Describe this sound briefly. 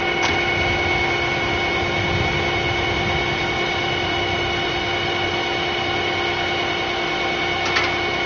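Heavy truck's diesel engine idling with a steady high whine over it. A few faint metallic clicks are heard as hydraulic hose couplings are handled.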